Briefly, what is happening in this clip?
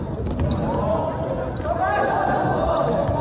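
Basketball being dribbled on a hardwood court, with repeated bounces, alongside players' calls and voices in a large hall.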